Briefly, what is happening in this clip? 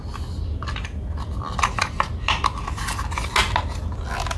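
Plastic case of a Makita-style power-tool battery pack being handled and fitted together: light rattling and scraping.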